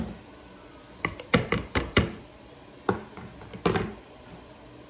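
A metal mesh strainer and spatula knocking and tapping against a plastic bucket while the lye solution is being strained into the oils: one knock, then a quick run of about six sharp taps, then two more.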